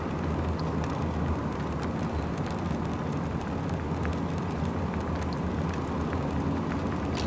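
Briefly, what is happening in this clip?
Steady road and engine drone heard from inside a car's cabin at highway speed, with a constant low hum and a few faint ticks.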